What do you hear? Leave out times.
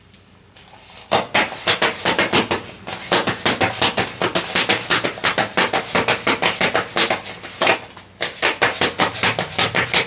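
A deck of tarot cards being shuffled by hand.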